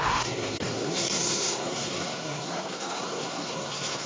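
Bánh xèo batter frying in a covered pan, a faint steady sizzling hiss that swells briefly about a second in, while the crêpe crisps.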